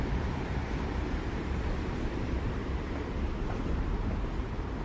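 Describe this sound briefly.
Steady outdoor city ambience: a low rumble of distant road traffic, with wind on the microphone.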